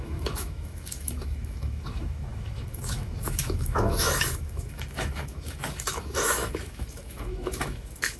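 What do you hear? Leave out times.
Close-miked eating sounds: a person slurping and chewing instant noodles.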